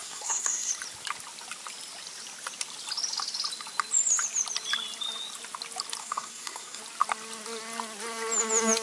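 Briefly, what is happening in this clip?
Small stream trickling and gurgling over stones, with small birds giving short chirps now and then.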